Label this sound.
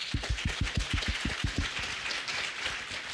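applause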